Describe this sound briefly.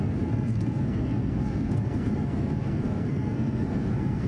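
Steady cabin noise of a Boeing 787-9 in its climb after take-off: the GEnx-1B engines and rushing airflow heard from inside the passenger cabin.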